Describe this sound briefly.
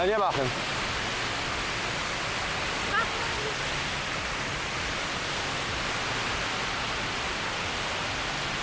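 The Rain Vortex, a tall indoor waterfall, pouring through the roof into its basin: a constant, even rush of falling water.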